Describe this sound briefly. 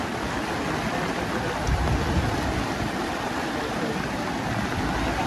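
Floodwater rushing past in a steady, even flow.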